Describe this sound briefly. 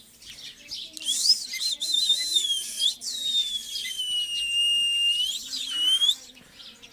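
Rose-ringed parakeet (Indian ringneck) whistling: a wavering whistle, a long falling whistle and a short rising one.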